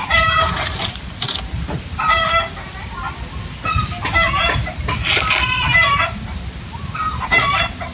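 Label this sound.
chicken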